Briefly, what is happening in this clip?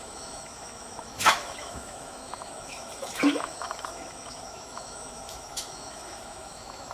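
Insects chirping.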